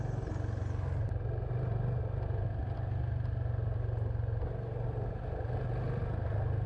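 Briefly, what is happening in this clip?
Yamaha FZ25 motorcycle's single-cylinder engine running steadily as the bike is ridden.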